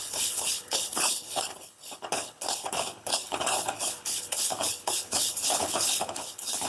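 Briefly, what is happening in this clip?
Steel ladle scraping and clicking against a metal kadai while vermicelli is stirred and roasted dry on low flame, the strands rustling.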